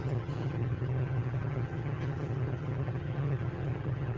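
Steady low hum from a running motor or appliance, unchanging in pitch and level.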